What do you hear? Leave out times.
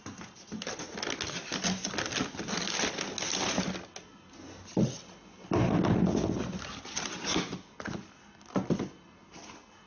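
Tissue paper in a cardboard shoebox crinkling and rustling as sneakers are lifted out and handled, with scattered knocks against the box and table.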